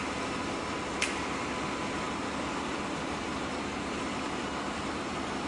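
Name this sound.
engine room machinery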